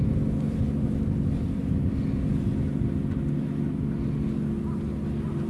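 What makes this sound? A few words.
engine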